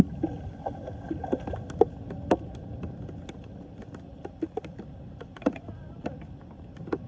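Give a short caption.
Rain falling on a flooded street and floodwater swirling down a submerged storm drain, with many scattered sharp ticks and small splashes.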